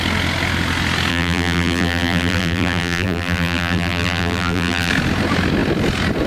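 Jet engines of a twin-engine airliner running on the runway, a steady loud rush of noise over a constant low hum.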